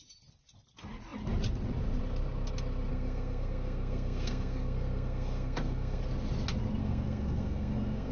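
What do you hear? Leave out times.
Keys jangling.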